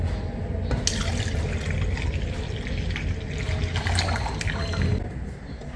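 Coconut milk pouring in a steady stream from a plastic jug into a pan of cocoa, flour and condensed milk. It starts with a click about a second in and stops after about four seconds.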